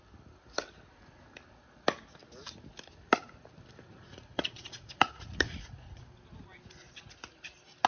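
Pickleball rally: sharp pocks of the plastic ball off the players' paddles, one roughly every second or so, with a few lighter taps in between.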